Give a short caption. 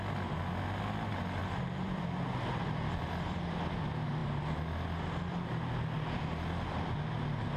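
Two-stroke racing kart engine at racing speed, its pitch climbing and dropping again and again as it accelerates and brakes through the corners.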